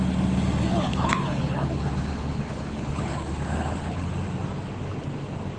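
Ferrari convertible's engine running at low revs as the car pulls slowly away, a steady low drone that gradually fades.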